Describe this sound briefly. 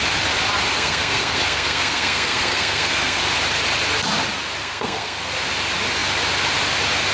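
Steady murmur of a watching crowd.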